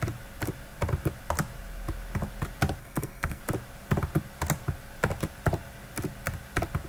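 Typing on a computer keyboard: irregular key clicks, several a second, as a short phrase is typed.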